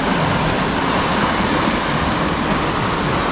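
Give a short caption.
Sea surf washing steadily on a rocky shore, with some wind noise.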